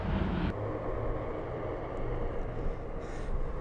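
Steady low rumble of wind and wheel noise from riding a small electric board, with a faint steady whine; the sound changes abruptly just under a second in.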